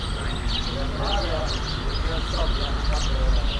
Schopenhauerstraße, Weimar, Germany - Man and Nature
*Listen with headphones for best acoustic results.
An acoustic demonstration of urban design and planning involving natural installations. This place has been designed with tress on the periphery with dotted trees and quadratic floral-scapes in the forecourt which makes it noticeably vibrant with bird life.
Major city arrivals and transits take place here. Stereo field is vivid and easily distinguishable.
Recording and monitoring gear: Zoom F4 Field Recorder, LOM MikroUsi Pro, Beyerdynamic DT 770 PRO/ DT 1990 PRO.